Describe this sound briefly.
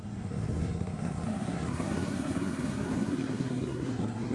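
A long procession of large touring motorcycles riding past one after another, a steady loud engine rumble with brief lulls between groups of bikes.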